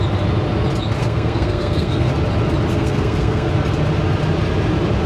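Electric-converted VW Beetle drag car accelerating under full throttle, a steady loud noise of drivetrain, tyres and wind. The acceleration is sluggish: the motor controller is cutting back power, which the uploader puts down to over-sensitive traction control derating the motor.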